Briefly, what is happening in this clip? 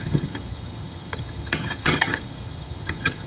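Scattered light metal clicks and taps of tweezers and diode leads against the turrets of a turret board as diodes are fitted.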